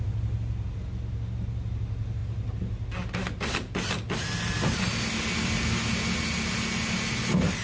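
Cordless drill (Makita 18V) drilling a new hole through the urethane bumper cover into the fender well where the holes did not line up. A few short bursts of the trigger come about two and a half seconds in, then the drill runs steadily at full speed for about three seconds and stops with a knock near the end.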